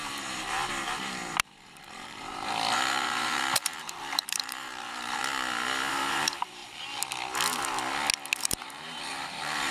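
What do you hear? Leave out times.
Motocross bike engine revving hard from onboard the bike, its pitch climbing and dropping over and over as the rider works the throttle through the gears.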